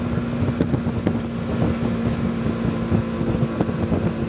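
Auto-rickshaw running along a road, heard from inside: a steady engine hum with frequent small knocks and rattles from the body, and wind on the microphone.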